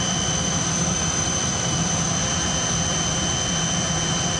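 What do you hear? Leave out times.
Cabin sound of a Tupolev Tu-134B's two rear-mounted Soloviev D-30 turbofans on final approach: a steady high whine over a low drone.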